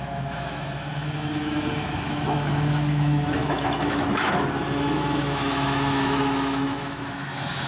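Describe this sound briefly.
Heavy diesel machinery running at a sand pit, a steady engine hum that swells and drops with load.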